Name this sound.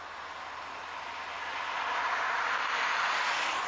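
train horn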